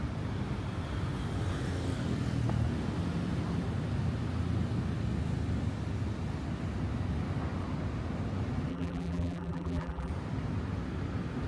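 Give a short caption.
Steady city road traffic: motor vehicles running along busy streets, heard as a continuous rumble.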